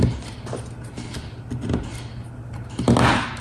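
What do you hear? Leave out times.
Hands working wire and small plastic parts on a plywood pinball lamp panel: irregular clicks, taps and light knocks.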